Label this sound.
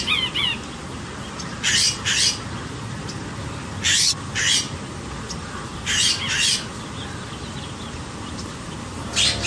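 scrub-jay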